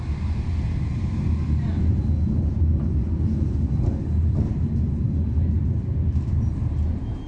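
Tram running along its rails, heard from inside the car as a loud low rumble that drops away near the end.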